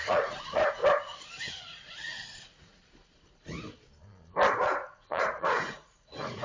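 Dog barking in short, loud barks: a quick run of four in the first second or so, then a lull, then about six more from about four seconds in.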